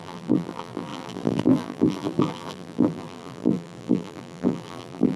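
A dry-erase marker writing on a whiteboard: about a dozen short, uneven strokes as the letters of a word are drawn.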